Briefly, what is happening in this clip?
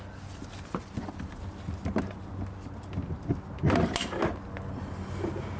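Plastic clacks and knocks as a blue hookup plug is worked out of the caravan's mains inlet socket, disconnecting the mains charger. A few light clicks come first.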